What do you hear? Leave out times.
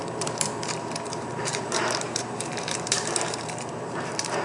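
Small clicks, ticks and light crinkling from hands handling small Glock 43 magazine parts and tools, scattered irregularly over a steady low hum.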